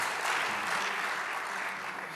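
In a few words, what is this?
audience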